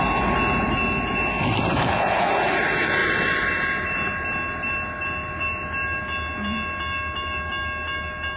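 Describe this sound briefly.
Railroad crossing signal bell ringing steadily as the crossing activates.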